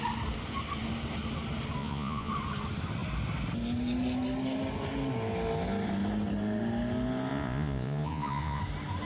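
A vehicle's engine revving hard during a burnout, with tyres squealing. The engine pitch dips about halfway through and then climbs again.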